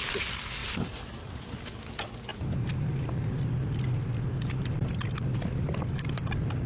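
Food sizzling in a pan on an outdoor grill, with a sharp knock about half a second in. After a cut, a steady low hum with repeated metallic clicks as cooked potatoes are pressed through a stainless steel potato ricer.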